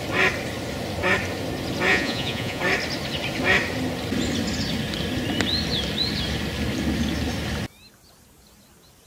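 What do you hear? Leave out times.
A hen duck.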